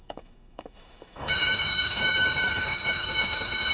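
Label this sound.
footsteps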